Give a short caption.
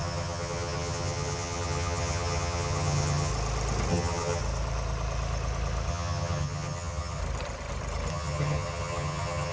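Mauldin 1500 asphalt paver's diesel engine running steadily.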